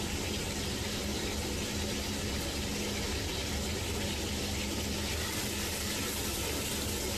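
Onion and tomato masala sizzling steadily in hot oil in a pot on a gas stove, over a low steady hum.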